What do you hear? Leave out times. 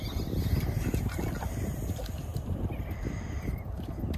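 Wind rumbling steadily on the microphone, with water washing against the hull of a small drifting boat and a few faint clicks.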